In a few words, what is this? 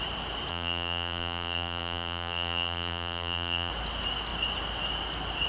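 animal chorus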